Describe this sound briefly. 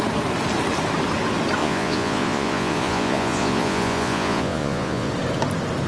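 Steady rushing noise with a few faint clicks.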